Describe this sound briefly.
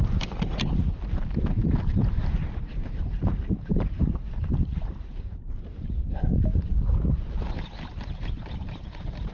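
Wind buffeting the microphone in uneven low gusts.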